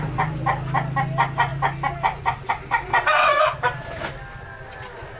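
Chicken clucking in a quick run of short notes, about four a second, ending in a longer, louder squawk about three seconds in, after which it goes quieter.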